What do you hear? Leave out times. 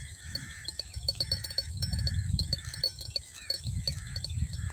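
Open-field ambience.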